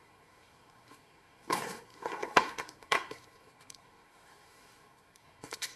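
Small metal audio plugs being handled, clicking and clinking against each other: a busy cluster of clicks about one and a half seconds in, then a few sharper clicks near the end.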